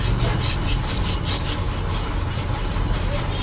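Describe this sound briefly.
Knife blade scraping scales off a small fish in a run of quick, faint rasping strokes.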